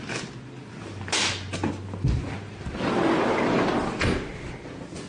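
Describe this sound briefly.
A large fabric duffel bag being handled and carried: rustling with scattered knocks.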